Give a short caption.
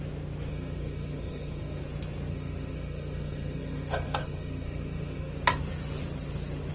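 Steady low kitchen hum from a running appliance, with a few light clicks of a utensil against a metal cooking pan.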